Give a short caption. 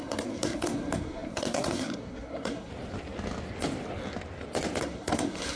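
Fireworks display.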